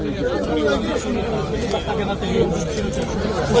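Several men talking over one another in a crowd: overlapping, unclear chatter.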